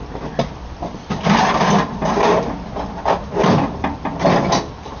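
Irregular knocks, scrapes and clatter of hard objects being handled, with one sharp knock, the loudest, near the middle.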